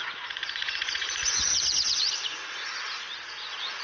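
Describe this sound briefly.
Small songbirds singing.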